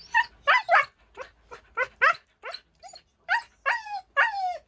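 Husky puppy vocalizing in a run of short whines and yips, the last few calls longer and falling in pitch.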